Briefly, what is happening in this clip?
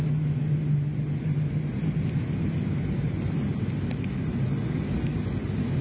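Airliner cabin noise on the approach to landing: a steady engine and airflow rumble with a low hum, heard from inside the cabin.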